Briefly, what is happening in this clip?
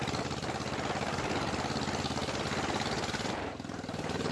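Motorcycle engine running steadily under way on a dirt trail, mixed with wind rush and tyre noise.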